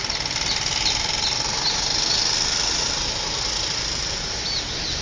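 Outdoor ambience: a steady high-pitched insect drone, with a bird's short chirps in a quick series about half a second in and again near the end.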